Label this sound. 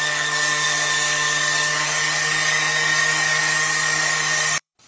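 orbital sander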